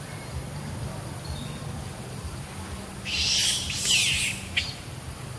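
Macaques screaming during a fight and chase: a run of harsh, high shrieks lasting about a second and a half, starting about three seconds in, then one short sharp shriek.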